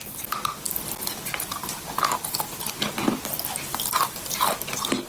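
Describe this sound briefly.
A lump of cream-coloured eating chalk being bitten and chewed: a dense, irregular run of sharp crunches and crumbling clicks.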